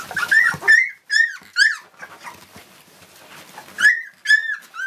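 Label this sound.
puppy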